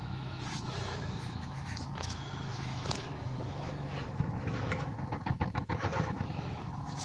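Portable butane-cartridge gas heater burning just after being relit with its choke, a quiet steady hum with scattered small irregular crackles and clicks.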